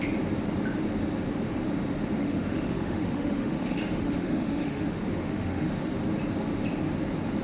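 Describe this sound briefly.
Watson-Marlow peristaltic chlorine pump running steadily through a flow-calibration dose: a continuous low hum with a thin high whine over it, and scattered faint ticks.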